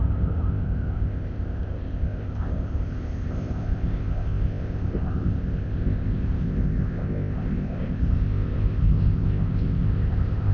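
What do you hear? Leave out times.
Road traffic rumbling steadily, with people talking close by.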